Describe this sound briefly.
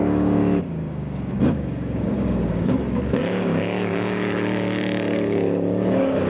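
Off-road desert race trucks' engines revving hard as they power past one after another, the engine note climbing and falling again and again with the throttle, over the rush of tyres on dirt.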